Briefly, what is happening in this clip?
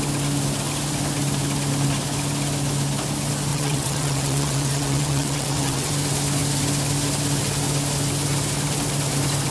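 New Holland TC56 combine harvester's diesel engine running steadily under load while harvesting wheat, a constant drone.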